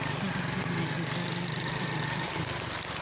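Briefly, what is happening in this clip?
Small engine of a moving vehicle running steadily, with road and wind noise over it.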